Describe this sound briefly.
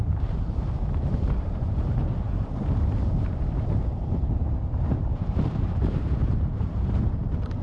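Wind buffeting the microphone of a moving car, a steady low rumble mixed with road noise.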